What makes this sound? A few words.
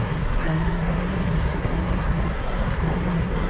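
car interior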